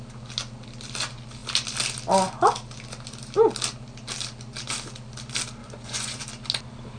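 Plastic candy-bar wrapper crinkling as it is handled, with a couple of brief vocal sounds in the middle and a single sharp knock near the end.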